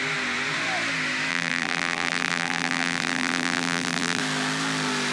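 Pulling tractor's engine running at high revs, its pitch holding fairly steady with small rises and falls.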